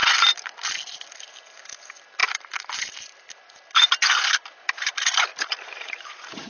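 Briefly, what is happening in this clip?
Hands washing rubbish in a sink: plastic bottles and Ziploc bags crinkle and crackle, and tin and aluminium cans clink against each other, in a string of short irregular bursts.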